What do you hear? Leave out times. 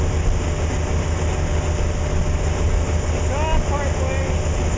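Tow boat's engine running steadily under load while pulling water skiers, with wind and churning wake water.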